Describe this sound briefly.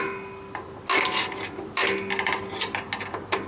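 Star-wheel adjuster of a 1967 Mustang rear drum brake being turned notch by notch with a thin tool: a series of sharp metallic clicks at irregular intervals, some ringing briefly.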